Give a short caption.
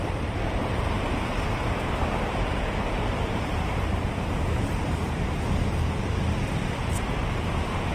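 Road traffic.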